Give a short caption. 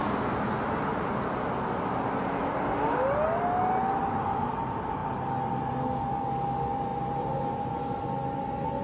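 Japanese police car siren.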